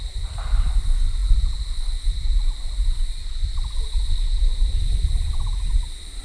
東源國家重要濕地, Mudan Township - Beside the wetland
Beside the wetland, Traffic sound, Birds sound, There is construction sound in the distance, Frog croak, Dog barking